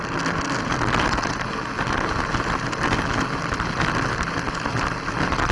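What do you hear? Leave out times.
Mountain bike riding over a rough chalk-and-gravel track: the tyre rumbles and the bike and the camera mount rattle.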